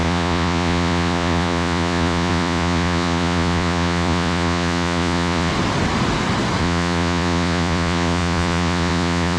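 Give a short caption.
Waterfall cascading over rocks.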